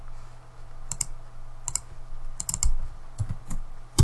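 Computer keyboard keys and mouse buttons clicking in small clusters of two or three quick clicks, over a low steady hum.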